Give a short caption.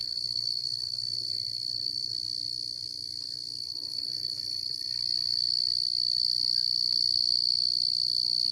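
Night insects chirring in one steady, high-pitched chorus that does not let up, with a faint low hum beneath.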